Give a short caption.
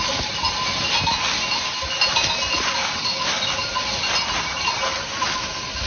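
Bells on a grazing goat herd clinking irregularly, with the rustle of the animals moving over dry fallen leaves.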